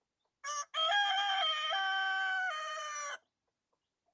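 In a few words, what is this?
rooster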